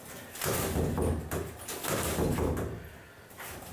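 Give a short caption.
Old fiberglass tub-surround panel being pried and torn off the wall by hand: irregular cracks, scrapes and knocks as the panel flexes and breaks away.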